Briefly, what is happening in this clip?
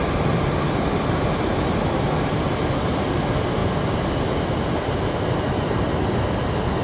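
E5 series Shinkansen moving along an underground platform, a steady rumble of wheels and traction motors that eases off gradually.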